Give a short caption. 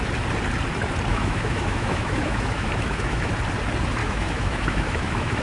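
Heavy mountain stream flowing in a steady, unbroken rush of water.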